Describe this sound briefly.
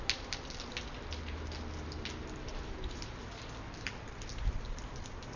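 Rain falling steadily, a constant hiss dotted with many sharp taps of drops landing close by.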